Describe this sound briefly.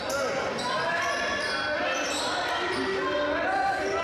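Basketball game in a gym.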